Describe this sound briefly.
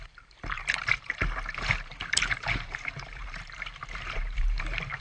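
Water lapping and splashing against a kayak's hull, close to the bow.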